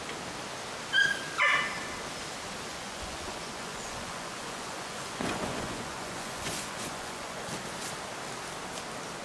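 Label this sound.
dog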